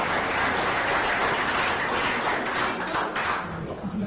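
Audience applause, many hands clapping together, fading out near the end.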